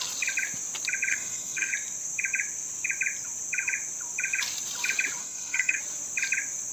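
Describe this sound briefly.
Insects calling.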